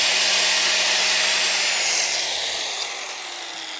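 Corded angle grinder running free at full speed, then switched off about two seconds in and spinning down, its whine falling in pitch.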